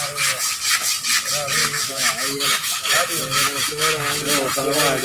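Rapid rhythmic scrubbing strokes on an elephant's hide during its bath, about five rasping rubs a second.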